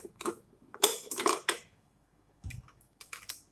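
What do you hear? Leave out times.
Hard plastic containers, lids and utensils being handled on a metal tray: irregular clicks, knocks and short bouts of clatter.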